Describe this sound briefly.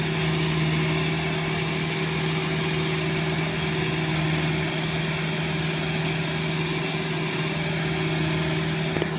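Kubota DC70 tracked combine harvester running steadily while harvesting rice: its diesel engine and threshing machinery make a constant, even drone with one strong low tone.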